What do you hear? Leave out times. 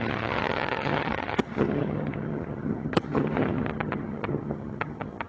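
Aerial firework shells bursting in quick succession with continuous crackling, sharp reports following one another throughout.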